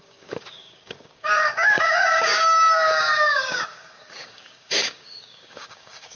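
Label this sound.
rooster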